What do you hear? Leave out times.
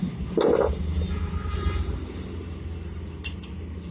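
Metal power-tool parts and hand tools being handled and set down on a wooden workbench.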